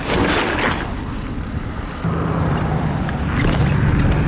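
Wind buffeting the camera microphone with tyre rumble from a mountain bike coasting downhill on a paved road, with a few knocks early on and a step up in loudness about two seconds in.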